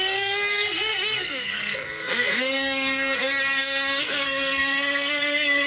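A micro mini pulling tractor's small electric motor whining at high speed as it pulls the sled down the table track. The pitch wavers early, sags and briefly drops out about one and a half seconds in, then holds steady at a lower pitch with two short dips.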